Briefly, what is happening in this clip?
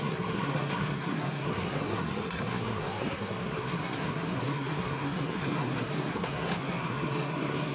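Twin Perkins diesel engines idling, a steady low drone heard from inside the boat's cabin.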